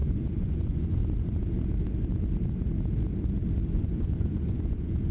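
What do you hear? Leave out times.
Steady low rumble of a Boeing 737-800's CFM56-7 jet engines and rushing air, heard from inside the passenger cabin while climbing after take-off.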